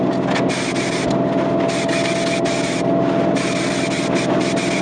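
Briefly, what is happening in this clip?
Motorcycle bodywork panels being sanded by hand: scratchy rubbing that comes and goes in irregular stretches over a steady hum.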